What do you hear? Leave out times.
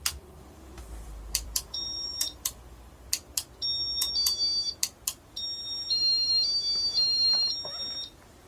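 Casablanca Inteli-Touch W11 control clicking and beeping as the Venus ceiling fan's light and motor are switched on. About ten sharp clicks are mixed with three short runs of high beeps that step up and down in pitch.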